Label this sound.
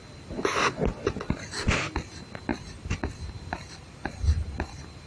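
fabric handling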